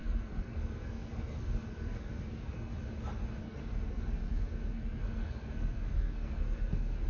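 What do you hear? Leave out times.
Steady low rumble of a car driving along a road, heard continuously with a faint steady hum over it.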